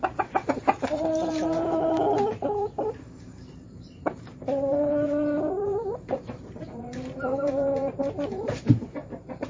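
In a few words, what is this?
chicken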